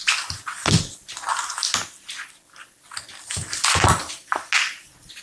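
Kittens play-fighting: soft scuffles, scratches and taps of paws, claws and bodies on the cushioned floor mat and rush-soled slippers. Two louder thumps come about half a second in and about three and a half seconds in.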